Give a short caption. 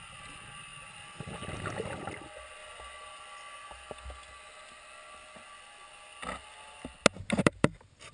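Muffled water sounds picked up by a camera held at and under the water surface: sloshing and gurgling.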